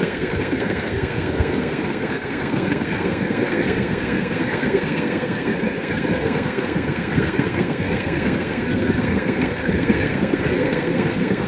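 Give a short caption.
Water of a small stream running steadily.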